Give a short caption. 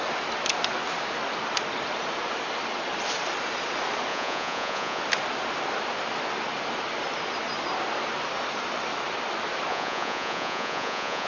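Steady rush of running water, with a few sharp clicks.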